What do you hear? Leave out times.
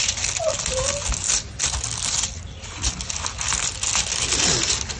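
Clear plastic sheet over a diamond painting canvas crinkling in irregular rustles as a hand smooths it and slides it back into place.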